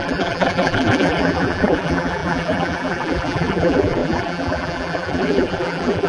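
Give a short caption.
Farm tractor engines running as an Allis-Chalmers tractor and a John Deere tractor work against each other on a chain.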